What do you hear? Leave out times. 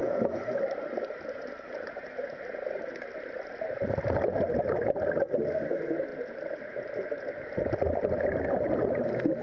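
Scuba regulator breathing heard underwater.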